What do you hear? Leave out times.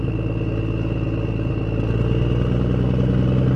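Truck engine sound running with a high whine above it, revving up and easing off in several long swells.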